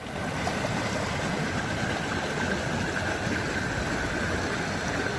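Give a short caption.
Floodwater of the Doubs running over flooded ground, heard in three takes: first uneven and louder.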